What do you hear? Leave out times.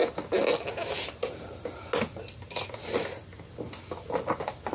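A drone's retail box handled while picking at its tape seal: irregular crinkles, scratches and light clicks of packaging.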